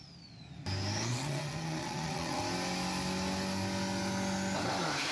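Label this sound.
pickup truck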